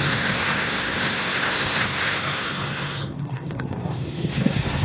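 Electric hand drill with a 6.5 mm bit running in a bolt hole in an aluminium motorcycle cylinder head, cutting out the stripped threads. The motor whine rises as it spins up and winds down when it stops about three seconds in.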